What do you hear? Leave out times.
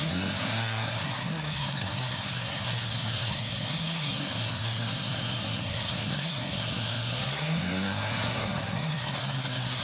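Airborne Edge X microlight trike's engine idling steadily on a cold winter start.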